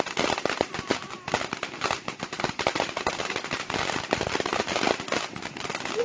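Firework crackling: a dense, rapid run of sharp pops, many a second, without a break.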